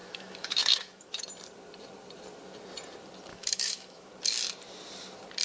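Hand socket ratchet clicking in several short spells as a bolt is run in by hand on an engine block.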